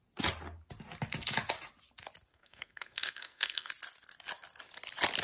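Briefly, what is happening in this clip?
Foil wrapper of a Sorcery: Contested Realm Beta booster pack being torn open and crumpled by hand.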